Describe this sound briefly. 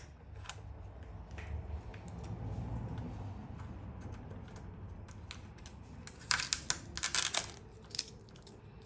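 Tape being peeled off a wet carbon-fibre panel.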